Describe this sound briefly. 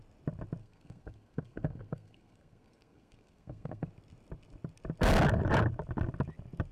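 Underwater sound of a speargun in use: scattered bouts of crackly clicking and rustling.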